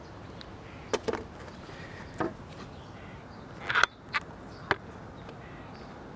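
Eastern box turtle feeding on worms in loose soil on a paving stone: about half a dozen sharp clicks and knocks as its beak snaps shut and hits the soil and stone, the loudest about four seconds in.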